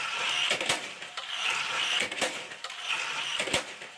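Johnny Lightning die-cast toy cars running on a plastic race track: a rolling whir that swells and fades about every second and a half, with sharp clicks now and then.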